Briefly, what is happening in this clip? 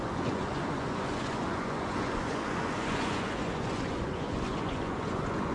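Ocean surf breaking and washing through the shallows around the wader, with wind rumbling on the microphone.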